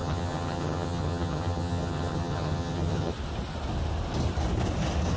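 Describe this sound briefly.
Lime rock crushing and screening plant running: a McCloskey R155 screener, a Lippmann 4800R impact crusher and ST80TLA radial stacking conveyors. A steady low engine drone sits under the noise of conveyors carrying and dropping crushed rock.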